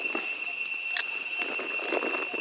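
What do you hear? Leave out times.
Insects droning steadily at one high, even pitch, with irregular crinkling and rustling of a plastic food wrapper as a young macaque handles it and eats from it.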